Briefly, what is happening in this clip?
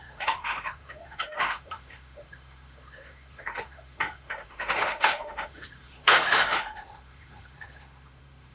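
Hitachi hydraulic excavator working at a distance: a low steady engine hum under irregular bursts of crackling and rustling.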